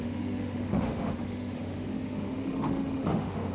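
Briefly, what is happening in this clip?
Sany crawler excavator's diesel engine running steadily under working load while the bucket digs into a dirt-and-rock hillside. Scattered sharp knocks and clatter come from the bucket striking rock and soil.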